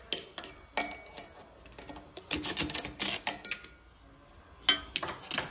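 Light metallic clicks and clinks, irregularly spaced and busiest around the middle, as a small inspection mirror is moved and knocked around a brass shower valve body and its copper pipe joints.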